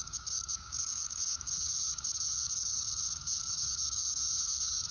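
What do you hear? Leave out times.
Periodical cicada (Brood X Magicicada) held between gloved fingers, giving a loud, buzzy distress call that stutters on and off.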